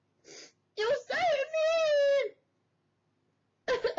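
A woman crying: a short breath about half a second in, then sobbing that turns into one long, wavering wail lasting about a second and a half. A fresh sob starts just before the end.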